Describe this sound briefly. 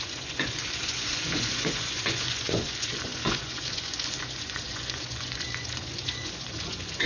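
Garlic, dried chillies, curry leaves and shallots sizzling in hot oil in a wok, with the clicks and scrapes of a wooden spatula stirring them against the pan.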